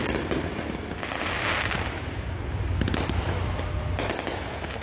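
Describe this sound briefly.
Fireworks display going off.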